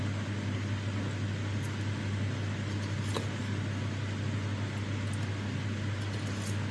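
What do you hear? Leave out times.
Close-up eating sounds of soupy seblak: wet slurping and chewing, with scattered light clicks of a wooden spoon and fork against a glass bowl, over a steady low hum.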